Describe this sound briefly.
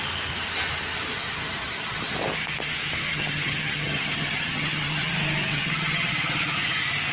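Road traffic: a motor vehicle's engine running and passing, its rumble swelling and fading, over a steady background hiss.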